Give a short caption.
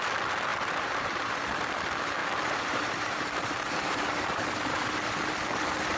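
Steady road noise from a moving vehicle.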